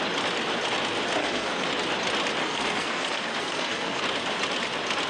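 Machinery clattering steadily: a loud, dense rattle of fast, fine clicks that does not let up.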